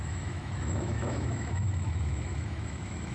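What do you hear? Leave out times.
Diesel engine of a fire department aerial ladder truck rumbling low and steady as the truck rolls slowly past.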